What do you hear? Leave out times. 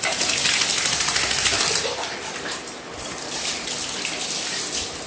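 Water splashing and dripping while a small wet dog is washed by hand.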